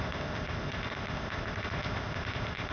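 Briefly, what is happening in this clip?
Typing on a mechanical keyboard with Gateron milky switches in a Tada68 aluminium case, keys clacking in fast continuous runs broken by a few short pauses.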